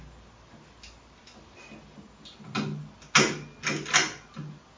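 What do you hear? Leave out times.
Pneumatic screen door closer being handled and fitted against its mounting bracket: scattered clicks and knocks of its parts against the bracket and door frame.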